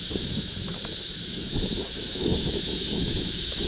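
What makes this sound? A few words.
insects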